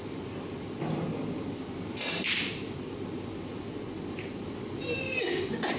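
A dancer's hands, feet and body against a metal dance pole: a few knocks and rubs over steady room hum, the loudest coming about five seconds in as she swings out.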